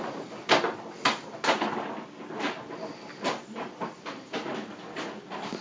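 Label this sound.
handling noise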